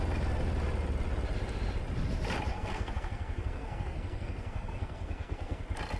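Motorcycle engine running at low revs with a steady low pulsing beat that slowly gets quieter, with two brief knocks about two and a half and five and a half seconds in.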